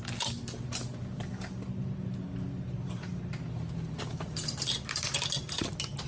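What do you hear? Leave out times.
Scattered metallic clinks and knocks from work on an engine hanging from a shop crane's chain.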